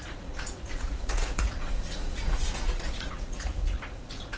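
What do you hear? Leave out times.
Tarot cards being handled: picked up off a table and slid against one another, making an irregular scatter of light clicks and rustles.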